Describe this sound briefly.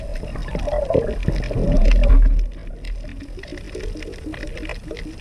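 Underwater water noise heard through a camera housing during a dive.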